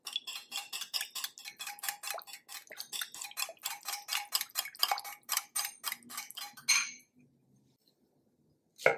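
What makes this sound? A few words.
whisk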